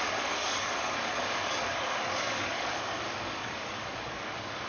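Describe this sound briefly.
Airbus A320-232's IAE V2500 turbofan engines at takeoff thrust as the jet accelerates down the runway past the listener.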